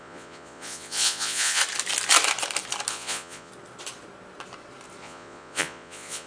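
Trading cards being handled: a run of rustling and clicking as they are shuffled in the hand, a pause, then a single sharp tap about five and a half seconds in as they are set down on a stack.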